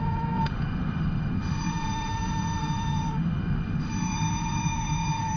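Trolleybus on the move, a low road rumble under the high, steady whine of its electric traction drive; the whine cuts out briefly twice and returns, and near the end a second tone starts to fall in pitch.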